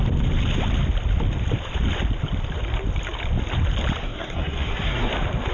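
River water rushing and splashing against a kayak's bow as it runs through a riffle, with wind buffeting the microphone in a low rumble. The rushing eases a little about one and a half seconds in as the water grows calmer.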